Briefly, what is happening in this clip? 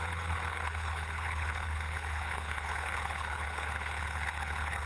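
Desert Aircraft DA-150 twin-cylinder two-stroke petrol engine of a large RC aerobatic plane, heard close up from on board while running hard with its propeller turning.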